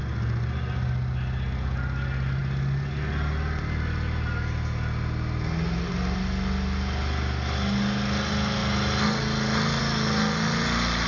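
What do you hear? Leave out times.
Ford 6.4 Powerstroke turbo-diesel V8 in a 2008 F-350 running at full throttle, blowing black smoke.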